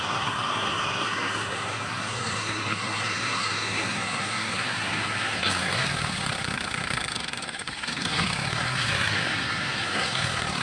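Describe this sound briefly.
Mahindra 265 DI tractor's three-cylinder diesel engine labouring under a heavy load, straining to drag a sugarcane-laden trolley stuck in the mud.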